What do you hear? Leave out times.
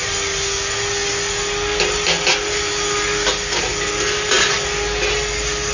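Irregular sharp taps of a hand hammer on a steel punch, engraving outlines into a steel plate.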